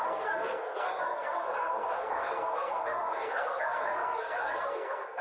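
Many shelter dogs barking at once in the kennel rows, an unbroken din of overlapping barks with a brief lull about five seconds in.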